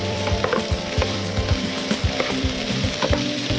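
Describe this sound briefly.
Pork cubes and onion sizzling in a hot nonstick frying pan while a spatula stirs and scrapes them, with many short clicks from the spatula against the pan.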